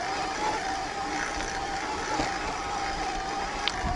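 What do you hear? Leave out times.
Mountain bike's rear freehub buzzing steadily while coasting.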